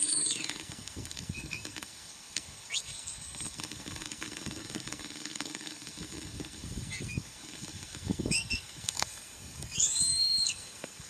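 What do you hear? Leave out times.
Shepherd's whistle commands to a working sheepdog.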